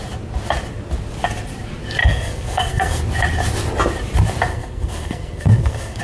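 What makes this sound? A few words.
rolling pin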